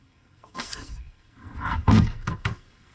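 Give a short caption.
Irregular knocks and thumps in a small boat cabin, from someone moving through it: a short rustle.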